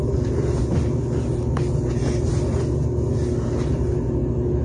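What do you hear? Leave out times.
A steady low mechanical hum.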